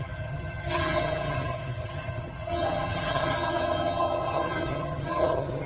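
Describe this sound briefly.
Air horn of a GE C44-9W diesel freight locomotive sounding a grade-crossing signal.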